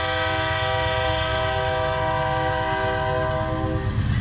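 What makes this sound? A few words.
train horn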